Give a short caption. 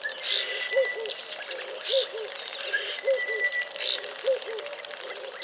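Wild birds calling and chirping.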